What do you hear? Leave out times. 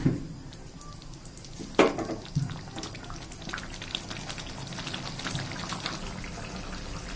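A spoon stirring thick curry gravy in a metal kadai.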